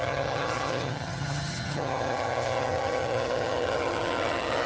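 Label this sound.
freight train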